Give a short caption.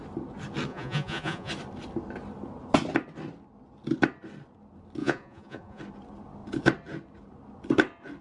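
Kitchen knife chopping an onion on a wooden chopping board. A quick run of cuts comes first.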